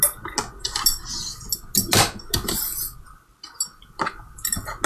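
Light clicks and taps as a manila envelope is handled on a plastic sliding paper trimmer, with one sharp, louder click about two seconds in.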